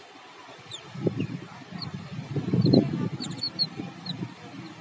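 Yellow-billed babblers giving short, thin, high squeaky calls, scattered through the middle of the clip. Under them are louder low, muffled thumps and rustling, strongest about two and a half seconds in.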